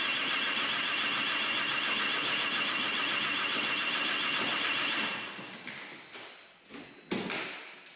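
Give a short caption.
A thump.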